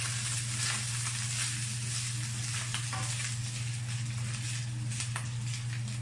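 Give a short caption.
Ground pork sizzling as it fries in a nonstick wok, a steady hiss with scattered small pops and crackles, over a steady low hum.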